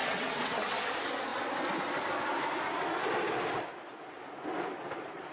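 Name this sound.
plane crash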